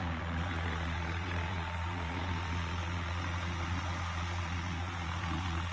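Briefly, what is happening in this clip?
Tractor diesel engine running steadily under load, a low, even hum, as the tractor pulls a tiller through wet, muddy paddy soil.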